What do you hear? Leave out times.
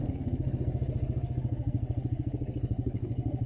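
Honda FourTrax 350 ATV's single-cylinder engine running under way with an even, rapid pulse.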